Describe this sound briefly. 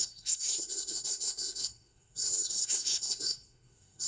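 Dense, high-pitched bird chirping and trilling, steady and continuous, with sharp repeated chirps over it. It breaks off abruptly into silence several times.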